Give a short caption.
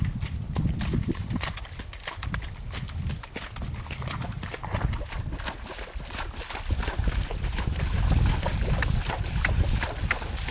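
Horse hooves splashing and sloshing through shallow water on a flooded trail, with a dense run of hoofbeats.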